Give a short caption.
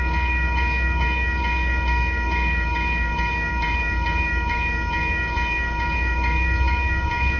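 Railroad grade-crossing warning bell ringing continuously in rapid, even dings, over the low rumble of an MBTA commuter train creeping slowly toward the crossing.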